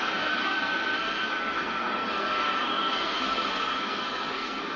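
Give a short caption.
Aircraft flying past with a steady, high engine whine over a broad rush of engine noise.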